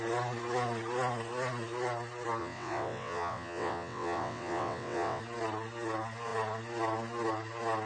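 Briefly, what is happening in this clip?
Motorcycle engine circling inside a steel-mesh globe of death.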